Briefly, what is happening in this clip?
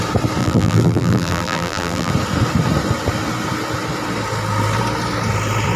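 JCB backhoe loader's diesel engine running hard and unevenly under hydraulic load while the backhoe arm works.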